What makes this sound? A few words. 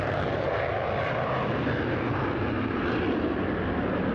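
jet aircraft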